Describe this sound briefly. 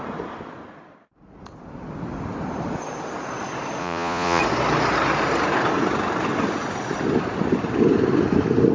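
Boeing 737-800's CFM56-7B jet engines running at taxi power, heard at a distance with wind buffeting the microphone.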